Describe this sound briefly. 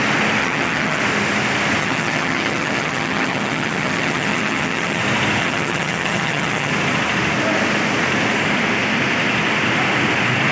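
ACE 12XW pick-and-carry crane's diesel engine running steadily while it holds the work platform aloft.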